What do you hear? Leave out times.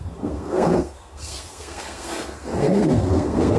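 The Pertex Quantum nylon shell of a Rab Ascent 1100 XL down sleeping bag rustling in short, irregular bursts as a man wriggles into it on a camp cot, with a few short grunts of effort.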